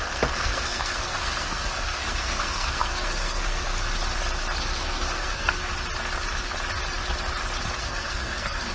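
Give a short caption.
Chicken wings frying in a skillet of hot oil and melted butter: a steady sizzle with an occasional small pop as more wings are laid into the pan.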